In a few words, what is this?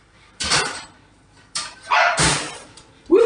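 dog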